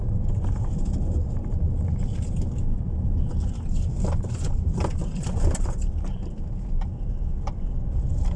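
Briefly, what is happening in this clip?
Steady low rumble of road and engine noise inside a moving car's cabin.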